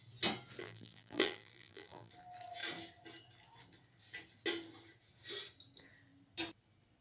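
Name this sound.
spoon and bowl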